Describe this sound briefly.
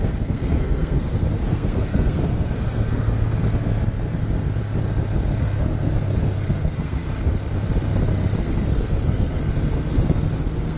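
Ducati Monster 1200's L-twin engine running at a steady cruise under wind noise on the microphone, its note rising and falling slightly through the bends.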